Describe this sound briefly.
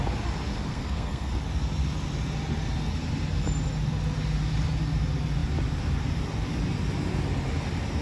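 Street traffic noise: a steady low rumble of engines and tyres.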